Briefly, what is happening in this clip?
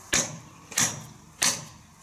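Small steel camp hatchet splitting a short piece of firewood: a long series of sharp knocks as the blade bites into the wood and the wood, with the blade stuck in it, is struck down onto a concrete block.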